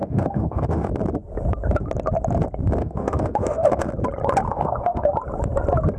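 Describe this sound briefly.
Stream water rushing over rocks, heard from underwater as a muffled, steady rush with many small ticks and clicks of bubbles and gravel.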